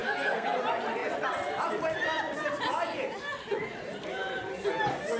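Several people talking at once, their voices overlapping in the reverberant space of a large hall.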